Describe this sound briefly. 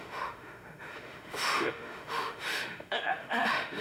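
A man breathing hard and panting through repeated reps on a weight machine.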